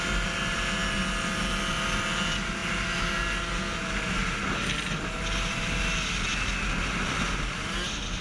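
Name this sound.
moped engine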